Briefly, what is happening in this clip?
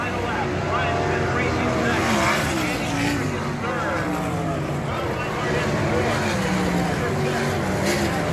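A field of 410 sprint cars running laps on a dirt oval, several engines heard at once. Their pitch keeps falling and rising as the cars pass and go through the turns.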